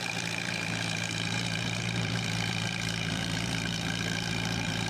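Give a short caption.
1948 Minneapolis-Moline G tractor's four-cylinder engine running steadily under load while pulling a weight-transfer sled.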